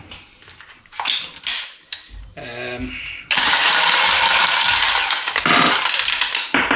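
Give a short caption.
Copper pipe being cut with a handheld pipe cutter turned around it.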